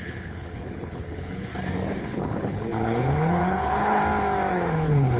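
Off-road 4x4's engine running under load, revving up in one long rise and then dropping back as the vehicle climbs a muddy mound.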